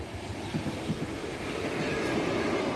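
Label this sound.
train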